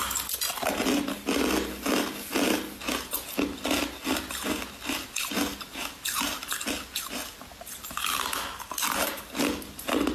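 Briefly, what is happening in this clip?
Carbonated ice being bitten and chewed close to the microphone.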